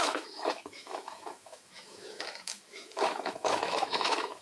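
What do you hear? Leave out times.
Cordless electric screwdriver backing screws out of the plastic body shell of a toy RC monster truck.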